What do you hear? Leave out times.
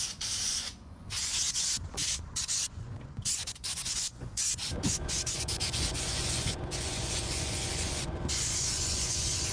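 Compressed-air paint spray gun hissing in short trigger pulls with brief gaps.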